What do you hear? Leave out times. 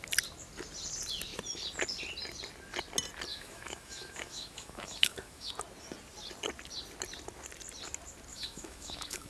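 Close-up chewing and mouth sounds of someone eating dolma, with many small sharp clicks and smacks. Birds chirp faintly in the background.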